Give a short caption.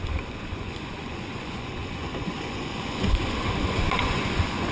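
Rushing whitewater of a boulder rapid, heard from a kayak.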